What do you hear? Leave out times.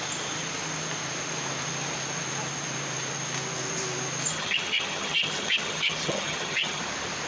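Rainforest ambience.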